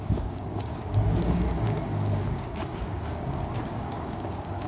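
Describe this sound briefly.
Handheld camera on the move outdoors: low rumbles of wind and handling on the microphone come in three spells.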